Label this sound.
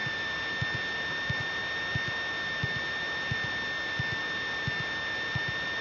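intercom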